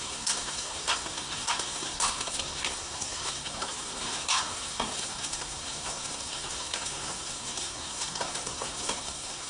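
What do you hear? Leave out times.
Hail falling in a steady hiss, with irregular sharp clacks and pings of hailstones striking hard surfaces, a few ringing briefly.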